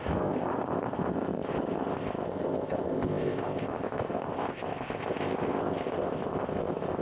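Wind rushing over the microphone of a camera mounted on a moving mountain bike, with continuous rattling and knocking from the bike and its loose camera mount as it rolls over the road.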